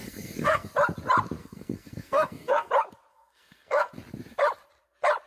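Dog barking: about ten short, high barks in quick pairs and threes. For the first two seconds they sit over a low rumble of wind on the microphone.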